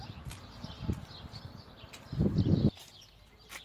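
Small birds chirping in the background, with low rumbling noise on the microphone that swells briefly and cuts off suddenly about three seconds in.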